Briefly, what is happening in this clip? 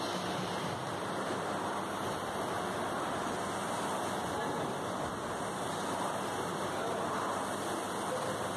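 Air-resistance rowing machine's fan flywheel running steadily as an athlete rows, a continuous whooshing rush.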